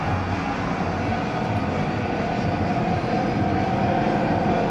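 Auto race motorcycles' 600 cc twin-cylinder engines running as the bikes circle the oval, a steady drone with a faint tone that grows a little stronger toward the end.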